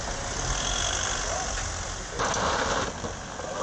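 A motor vehicle engine running: a steady low rumble, with a short rush of noise lasting about half a second around two and a half seconds in.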